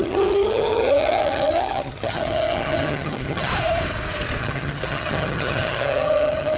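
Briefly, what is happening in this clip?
72V Sur-Ron electric dirt bike being ridden: the motor's whine climbs and falls as the throttle opens and closes, over the rattle of its chain drive and wind buffeting the microphone.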